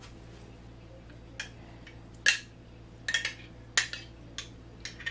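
A metal spoon clinking and tapping against a glass jar and a mixing bowl while scooping out yogurt: a string of scattered sharp clicks, the loudest about two seconds in.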